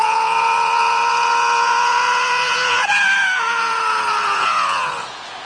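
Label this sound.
human scream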